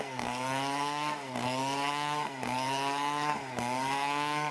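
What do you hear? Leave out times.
STIHL chainsaw ripping lengthwise along an old palm log.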